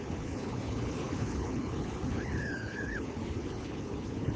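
Ocean surf breaking and washing in over the shallows, a steady rushing noise.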